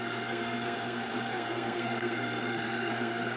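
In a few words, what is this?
meat grinder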